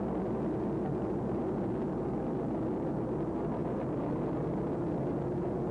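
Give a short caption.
SR-71 Blackbird's Pratt & Whitney J58 jet engines running on the runway, a steady rumble with an even hum through it.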